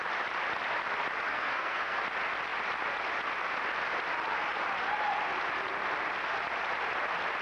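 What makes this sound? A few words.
applause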